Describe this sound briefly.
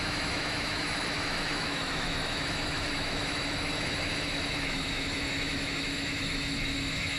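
Motors and propellers of a 10-inch FPV drone in flight: a steady hum with a high whine over hiss.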